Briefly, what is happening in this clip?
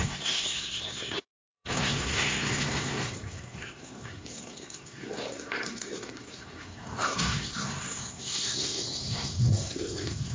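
Chicken pieces sizzling on a hot flat iron griddle (tawa) with the flame off, with scattered scrapes and clicks of a metal spatula against the griddle and plate as the pieces are lifted off.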